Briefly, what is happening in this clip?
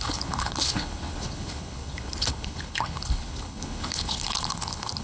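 Wet grated coconut squeezed by hand, the milky liquid dripping and pouring through a plastic strainer into a bowl, with soft squelching.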